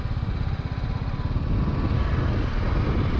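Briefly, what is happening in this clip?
Motorcycle under way on a road: the engine runs steadily, mixed with a constant rush of wind and road noise.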